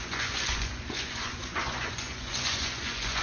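Pages of a Bible being leafed through by hand: a series of faint, soft paper rustles.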